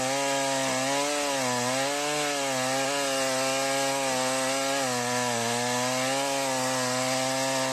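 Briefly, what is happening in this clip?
Two-stroke chainsaw ripping lengthwise through a squared timber beam, the engine running hard under load with its pitch wavering as the chain bites.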